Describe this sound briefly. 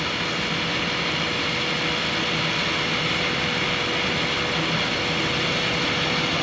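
Rosenbauer Panther 8x8 airport crash tender running its twin Volvo inline-six engines steadily while pumping, under the hiss of its water jets from the boom and front nozzle.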